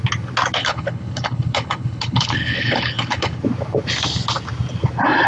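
Typing on a computer keyboard: faint, irregular key clicks as a shell command is keyed in.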